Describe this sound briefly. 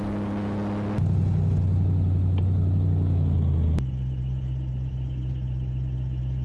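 Engine running with a steady low drone.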